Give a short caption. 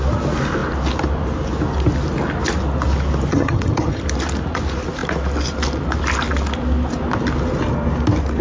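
Hands kneading and squeezing thick purple slime mixed with chunks of fluffy light-blue slime, giving irregular sticky crackles and small pops as air pockets burst.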